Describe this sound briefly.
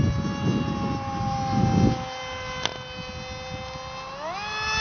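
Multiplex FunJet model jet's electric motor and pusher propeller whining in flight.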